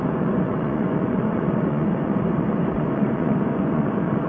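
Paramotor trike engine running steadily in flight, heard with the rush of wind past the microphone as an even drone with a faint constant hum.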